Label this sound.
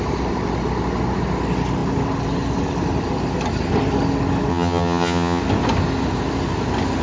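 excavator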